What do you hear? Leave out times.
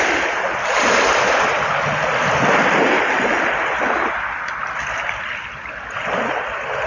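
Small waves washing in over a pebble beach.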